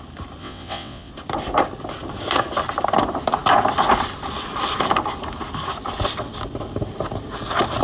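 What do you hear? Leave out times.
Pages of a paperback picture book being handled and turned: scattered light taps and paper scrapes.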